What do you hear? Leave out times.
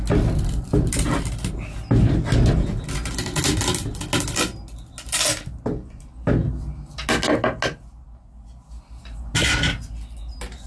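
Long-handled loppers crunching through a rotten, woodworm-riddled wooden stick shaft: a run of irregular cracks and snaps as the blades are worked through the wood.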